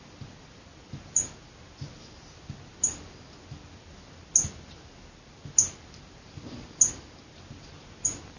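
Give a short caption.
A northern cardinal pecking at window glass.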